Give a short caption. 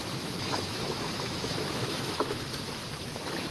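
Steady rushing of a full, fast-flowing muddy river, with a few sharp clicks scattered through.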